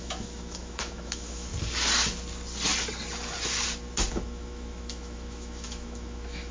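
A spice shaker being handled: a few sharp clicks, the first two close together a little over half a second in and one more about four seconds in, and three short, soft swishes of the powder being shaken out. The shaker is most likely onion powder going into the baked beans.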